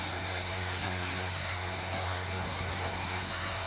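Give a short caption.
Belarus 510 tractor diesel engine.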